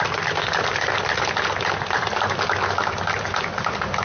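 A small crowd applauding with a dense patter of claps that swells at the start and fades out just after the next speaker reaches the podium.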